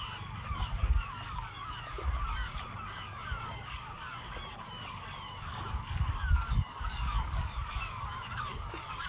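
A flock of birds calling without pause, many short overlapping honking and chattering calls, with irregular low rumbling thumps underneath.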